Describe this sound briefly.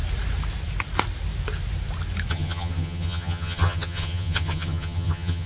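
Open wood fire crackling under a wok of simmering duck broth: scattered small crackles and pops over a low steady rumble.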